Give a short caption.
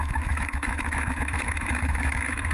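Mountain bike riding downhill over rough ground, heard from a camera mounted on the bike: a steady rumble of wind on the microphone and the bike rattling.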